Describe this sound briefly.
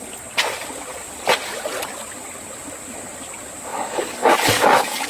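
Peanuts in their shells being swished and scrubbed by hand in a plastic basket in a shallow stream.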